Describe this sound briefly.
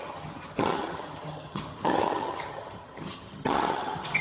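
Tennis ball struck back and forth with rackets in a rally.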